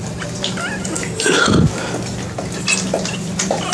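A pit bull puppy gives one short whimper about one and a half seconds in, amid faint wet sounds of puppies licking and mouthing a hand.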